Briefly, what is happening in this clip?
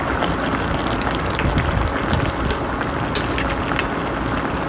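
Chicken adobo simmering in its soy-and-vinegar sauce in a stainless steel pot, with a steady bubbling.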